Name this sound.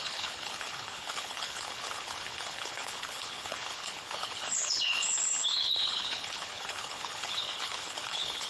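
bird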